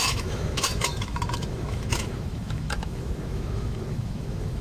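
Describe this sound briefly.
Metal camp cookware clinking and knocking as a steel mess tin of coffee and a metal cup are picked up and handled.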